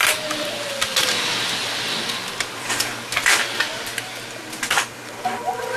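Several sharp plastic clicks and taps spaced a second or so apart, from hands handling a laptop's display cable and hinge while fitting a replacement screen.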